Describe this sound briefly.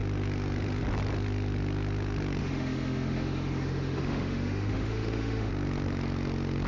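Quad bike engine running steadily while towing.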